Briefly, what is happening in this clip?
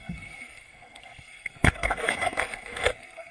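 Underwater sound as picked up through a camera housing.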